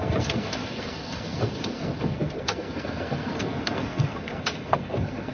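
Water slapping and splashing against the hull of a small fishing boat at sea, with irregular short splashes and low thumps, and wind.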